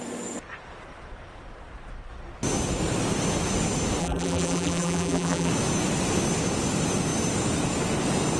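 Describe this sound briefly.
Airbus A380 jet engines running.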